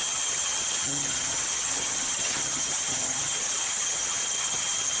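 Steady high-pitched drone of forest insects, several even tones held without a break. A faint low humming sound comes in about a second in and fades out around the middle.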